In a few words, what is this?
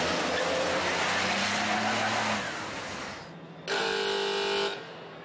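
race truck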